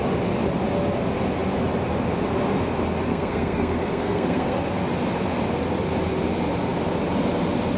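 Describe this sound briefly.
Compact street sweeper running steadily: a continuous mechanical drone from its engine and sweeping gear, with a steady whine running through it.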